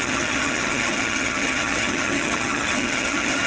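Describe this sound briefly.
Anet A8 3D printer printing: its stepper motors whine in short, changing tones as the print head moves back and forth, over the steady whir of the hotend cooling fan.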